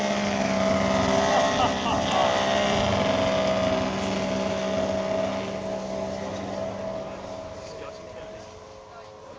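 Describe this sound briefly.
A motor's steady hum passing close by.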